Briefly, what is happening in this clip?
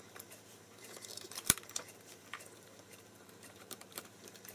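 Light, scattered clicks and taps of fingers working a rubber seal into a small plastic battery box.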